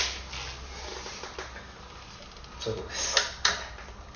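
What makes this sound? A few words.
hand tool work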